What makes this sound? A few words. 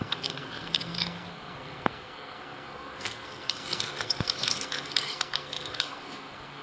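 spoon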